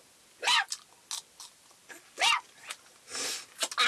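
A dog barking twice, two short barks nearly two seconds apart.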